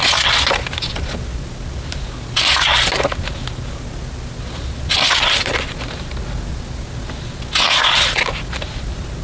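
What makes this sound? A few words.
book pages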